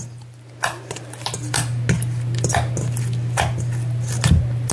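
Spatula mixing food coloring into clear slime in a stainless steel bowl: sharp clicks and taps of spatula and slime against the metal at irregular intervals, about eight of them, the loudest near the end.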